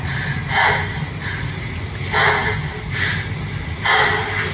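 A person breathing heavily: four loud, breathy gasps, roughly one every second and a half.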